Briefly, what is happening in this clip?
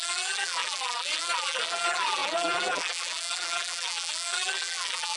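Motor scooter engine revving up and easing off again and again.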